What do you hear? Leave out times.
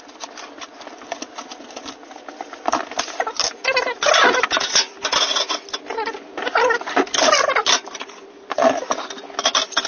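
Toothbrush scrubbing the greasy, rusty gears of an old hand drill, a rapid scratchy rasping.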